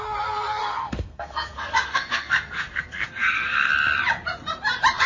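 A long excited scream, a single thud a little under a second in, then a run of laughing and shrieking with a high held shriek midway.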